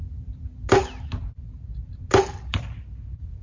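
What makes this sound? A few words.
bow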